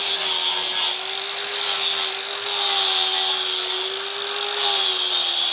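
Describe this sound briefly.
Handheld power grinder working metal.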